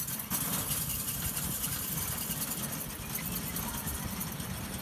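Small engine of a 7¼-inch gauge miniature diesel-outline locomotive running steadily as it pulls its passenger train away, getting louder about half a second in.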